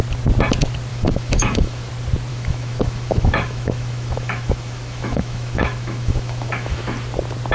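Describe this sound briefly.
Handling noise from a hand-held camera: irregular clicks and knocks over a steady low hum.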